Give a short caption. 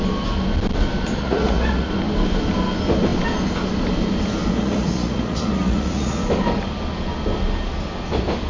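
Diesel railcar running along jointed track, heard from the cab: a steady low running drone with irregular clacks of the wheels over rail joints.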